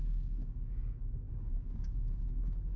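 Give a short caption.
1997 Honda Civic's 1.4-litre four-cylinder petrol engine running under way, heard from inside the cabin with road and tyre rumble.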